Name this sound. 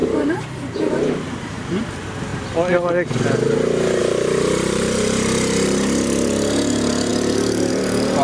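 vehicle engine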